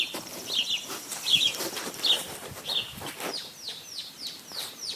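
A bird singing faintly: a few short chirps, then a quick run of down-slurred whistled notes, two or three a second.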